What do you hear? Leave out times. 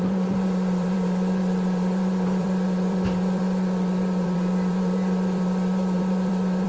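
Hot-air popcorn maker running with a steady fan-motor hum.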